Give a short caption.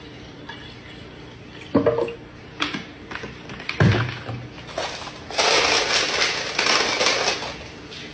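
Ice and coffee going into a glass mason jar: a few knocks and clinks.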